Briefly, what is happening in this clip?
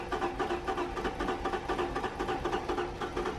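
Freshly swapped straight-six engine in a BMW E46 330i cranking on the starter in a long, steady attempt to start, with a fast, even pulse. The crew take its reluctance to fire for air still in the fuel system.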